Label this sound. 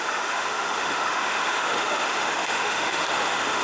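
4x4 engine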